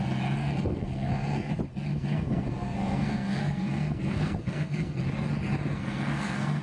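New Holland M135 tractor's diesel engine running hard at a steady pitch under heavy load while pulling a weighted sled.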